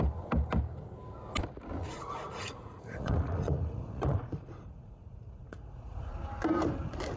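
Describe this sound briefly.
Large knife cutting up a raw goose on a wooden cutting board: a string of sharp, irregular knocks as the blade strikes the board, with rubbing and scraping between.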